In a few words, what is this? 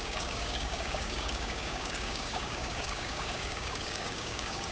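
stream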